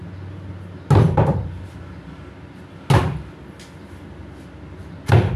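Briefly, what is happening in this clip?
Poles dropped one after another onto a wooden plank floor: four loud knocks, the first and last of them doubled, each with a short low ring.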